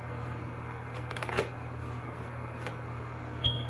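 A knife cuts the tape on a cardboard action-figure box as the box is handled. There is a quick run of sharp clicks about one and a half seconds in, another click near three seconds, and a louder knock with a brief ring near the end, all over a steady low hum.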